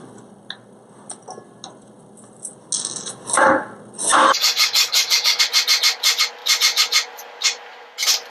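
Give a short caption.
Chef's knife slicing a daikon radish into thin coins on a plastic cutting board. It starts as a few scattered taps.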